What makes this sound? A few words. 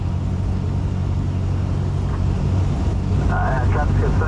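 airplane engine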